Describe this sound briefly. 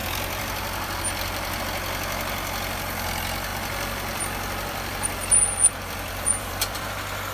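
Heavy diesel earthmoving machinery running steadily with a deep, constant hum.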